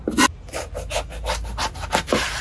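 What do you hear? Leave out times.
Large kitchen knife cutting through raw jackfruit on a wooden chopping block: two runs of crisp cuts and scrapes.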